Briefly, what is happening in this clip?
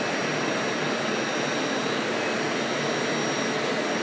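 Five-axis CNC mill cutting a turbocharger compressor wheel under flood coolant: a steady rush of coolant spray and cutting noise with a constant high spindle whine.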